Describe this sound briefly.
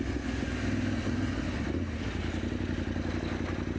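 KTM 790 Adventure R's parallel-twin engine running as the bike rides a dirt road.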